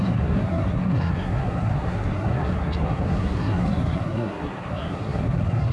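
Steady low rumble of airport ambience with wind on the microphone, dipping briefly about four and a half seconds in. Faint short high chirps, like small birds, sound over it.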